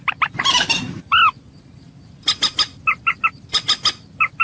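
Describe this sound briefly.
Common moorhen calling: short, sharp, pitched notes repeated in quick runs, broken by brief pauses.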